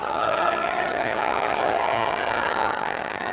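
Coaches and spectators shouting over a full-contact karate bout. Dull thuds of punches and kicks landing on the fighters come through underneath.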